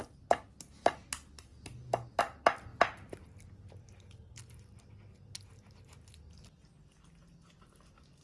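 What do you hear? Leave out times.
Wooden pestle knocking and grinding fried tomatoes, shallots and garlic in a wooden mortar (Indonesian ulekan and cobek) to make sambal.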